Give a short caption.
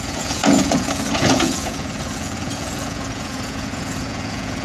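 Tractor engine running steadily as it drags a land leveller through loose soil.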